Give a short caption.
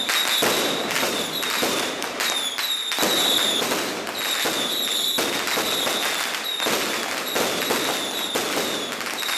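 A long string of firecrackers crackling in a continuous rapid run of sharp pops, with a thin high whistle above it. It is the salute set off to greet a deity's palanquin in a Taiwanese temple procession.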